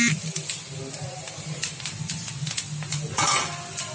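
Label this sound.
cooking pan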